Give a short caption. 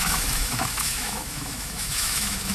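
African bull elephant feeding on a broken-off acacia branch: leaves rustling and twigs crackling in irregular bursts, with scattered sharp snaps.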